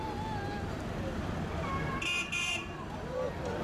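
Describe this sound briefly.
Vintage WWII military vehicles such as Willys jeeps running past at low speed, a low engine rumble under crowd voices.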